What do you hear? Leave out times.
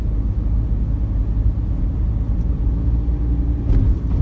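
Car engine and road noise while driving.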